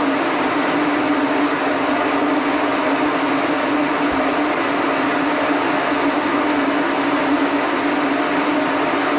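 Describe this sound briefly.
Steady mechanical drone of a cargo ship's machinery, a constant low hum under an even rushing noise, unchanging throughout.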